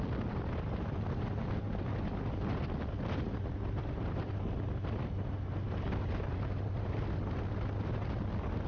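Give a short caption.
Open-cockpit race car at racing speed: the engine running hard under load, mixed with heavy wind buffeting on the microphone.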